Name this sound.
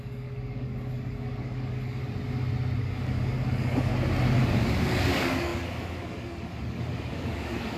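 freight train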